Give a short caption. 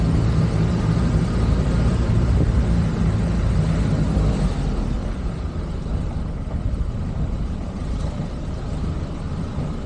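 Car engine running and tyres rolling on the street as the vehicle drives slowly.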